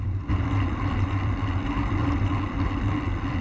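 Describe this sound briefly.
Steady wind rush and road rumble on the microphone of a camera riding on a racing bicycle at race speed.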